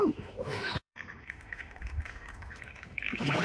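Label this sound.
dog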